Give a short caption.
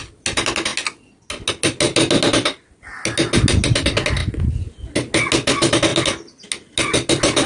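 Flat wood-carving chisel pushed by hand through wood, the blade crackling through the fibres in rapid runs of clicks.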